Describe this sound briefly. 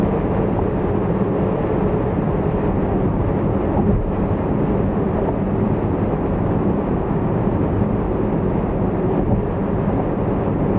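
A car driving at expressway speed: steady tyre and engine noise with a low hum, unchanging throughout.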